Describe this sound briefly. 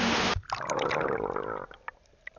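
Muffled underwater sound from a snorkeler's camera: irregular low rumbles and gurgles of water moving around it, with a faint steady hum and scattered faint clicks.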